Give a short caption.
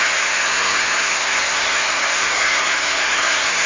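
LKT forestry skidder's diesel engine running loud and steady as the machine crawls forward through deep mud.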